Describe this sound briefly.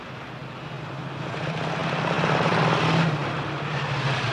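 Police motorcycles and a limousine driving up on a gravel drive.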